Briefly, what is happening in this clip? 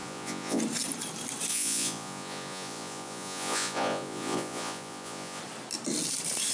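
Tangled metal swarf being pulled off a lathe chuck and workpiece with long-nose pliers and dropped into the chip tray: scattered metallic jangling and clinks.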